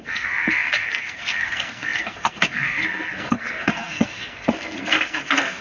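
Large curved knife chopping catla fish flesh on a wooden chopping block: about a dozen sharp knocks of blade on wood at an uneven pace.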